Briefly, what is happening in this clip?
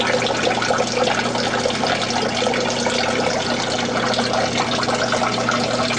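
Steady running and splashing of water from a plaster model's waterfall, with a low steady hum underneath.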